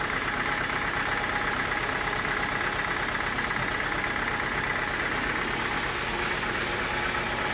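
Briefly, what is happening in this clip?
Band sawmill running steadily, its band blade cutting lengthwise through a teak log.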